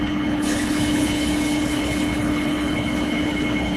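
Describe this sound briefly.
PVC marble sheet extrusion line running: a steady mechanical drone with a low hum and two faint, high, steady whines.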